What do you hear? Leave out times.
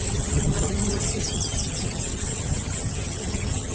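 Insects chirring steadily at a high pitch in a rapid pulsing rhythm.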